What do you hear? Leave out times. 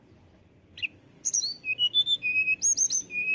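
Male hill blue flycatcher (tledekan gunung) singing in three phrases of quick, high, flute-like whistled notes and trills.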